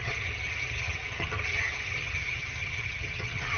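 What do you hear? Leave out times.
Pork and garlic sizzling in a wok while a metal spatula stirs and scrapes them, with irregular clinks of the spatula against the pan over a steady frying hiss.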